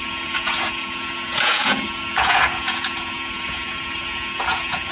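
3D printer running a print, with a steady machine hum of several held tones. Two short scraping rustles of plastic printed parts being handled on a cutting mat come about two and two and a half seconds in.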